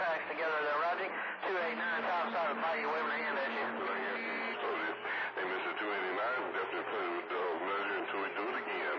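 Voices coming over a CB radio receiver on channel 28 skip, too garbled to make out, with a steady low tone under them for about three seconds, starting around one and a half seconds in.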